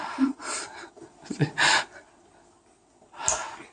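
A few short breathy gasps and breaths from children, separated by gaps of silence.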